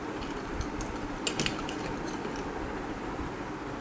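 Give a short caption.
Small hard objects being handled.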